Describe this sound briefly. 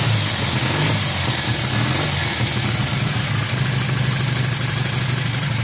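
1968 BSA Thunderbolt's 650 cc parallel-twin engine running steadily at idle on a 32 mm Mikuni carburettor fitted in place of its worn Amal, idling nicely.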